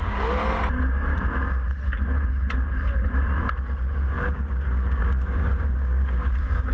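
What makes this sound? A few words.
race car engine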